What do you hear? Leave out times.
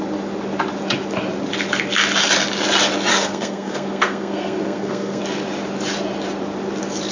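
Hands peeling the membrane off a slab of pork spare ribs with a paper towel: soft squishing, tearing and paper rustling, with scattered light clicks against the metal sheet pan, over a steady low hum.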